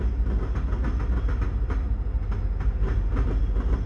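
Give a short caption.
Diesel locomotives and freight cars rolling past at close range: a steady low engine rumble with many wheel clicks over the rail joints.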